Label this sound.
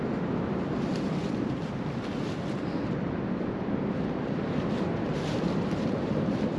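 wind noise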